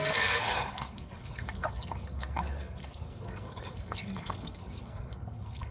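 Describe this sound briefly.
Water splashing and sloshing in a stainless steel bowl as hands rinse a skinned squirrel carcass.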